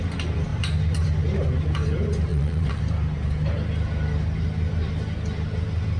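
Metal spoon and chopsticks clicking lightly against a small metal bowl while eating soup: a handful of scattered clinks over a steady low hum, with faint chatter behind.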